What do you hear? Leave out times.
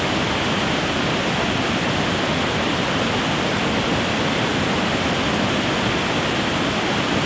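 Water rushing over a series of low, stepped river cascades: a steady, even rush that does not change.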